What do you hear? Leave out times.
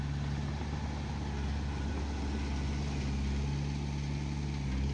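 Heavy diesel engine of construction machinery running steadily at low revs.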